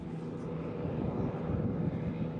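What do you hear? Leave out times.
Hovercraft engine and caged air propeller running steadily with a deep hum and propeller rush, growing louder as the craft comes closer.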